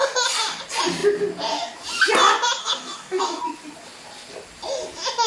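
A toddler laughing hard in several bursts of giggles.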